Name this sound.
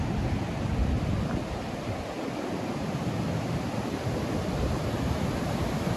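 river weir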